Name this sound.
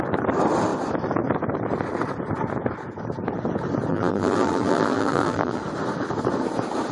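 wind noise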